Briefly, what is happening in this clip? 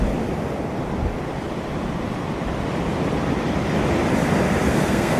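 Ocean surf breaking and washing up a pebble beach.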